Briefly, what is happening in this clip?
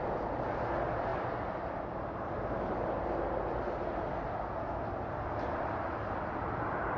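Motorway traffic: continuous tyre roar and engine noise of lorries and cars passing at speed, swelling and easing slightly as vehicles come and go.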